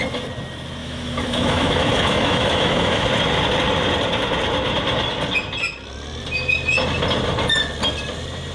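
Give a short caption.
2003 Caterpillar D6R crawler dozer driving and turning on its steel tracks: the diesel engine runs under load with the metallic clatter of the track chains.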